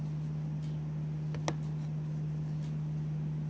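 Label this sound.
hum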